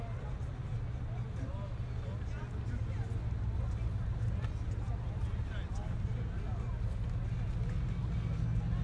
Bosporus tour boat and ferry terminal near the Galata Bridge